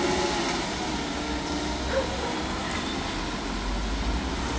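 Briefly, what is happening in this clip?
Steady road traffic at a busy intersection: cars, motorcycles and a heavy truck passing, with engines rising in pitch as vehicles pull away.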